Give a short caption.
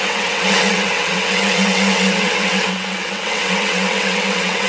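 Electric drill driving an oil-pump priming tool through the distributor hole of a small-block Chevy V8, running at a steady speed to build oil pressure.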